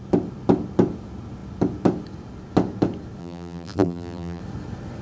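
Pen tapping against the screen of a SMART Board interactive whiteboard during handwriting: about eight short, sharp taps at irregular spacing, one as the pen touches down for each stroke.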